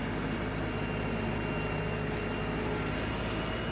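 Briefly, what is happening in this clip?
Diesel engine of an LS compact tractor running at a steady speed while the tractor's backhoe digs out tree roots.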